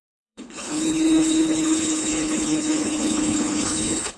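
Cordless drill running at a steady speed, its countersink bit cutting a countersunk hole into a hardwood block. It starts about half a second in and stops abruptly near the end.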